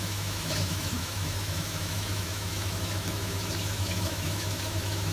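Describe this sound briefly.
Kitchen tap running steadily into a stainless-steel sink as a foam meat tray is rinsed under the stream.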